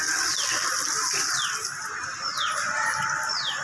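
A bird repeating a short down-slurred whistle several times, over a steady wash of running water.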